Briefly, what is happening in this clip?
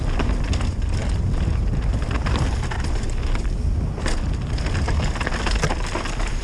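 Wind buffeting the on-bike microphone with a steady rumble of tyres on a dirt and leaf trail, and sharp knocks and rattles of a Scott Gambler downhill mountain bike over bumps.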